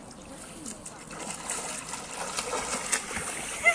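River water splashing and sloshing as a person crouches and sinks in up to the shoulders. The splashing builds up about a second in and goes on for a couple of seconds.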